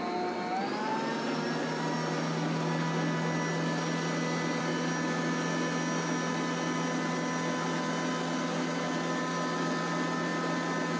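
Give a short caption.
Stand mixer with a center-post bowl whisking egg whites into meringue on high speed.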